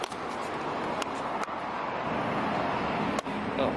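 Steady city street noise with passing traffic, broken by four sharp clicks spread through it.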